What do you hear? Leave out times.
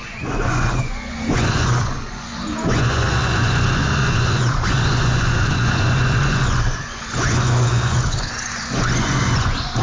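3D-printed OpenRC F1 radio-controlled car's electric motor and gear drive buzzing and whining in throttle bursts, heard from on board the car. The sound cuts out briefly several times as the car lets off, and its pitch rises and falls with speed.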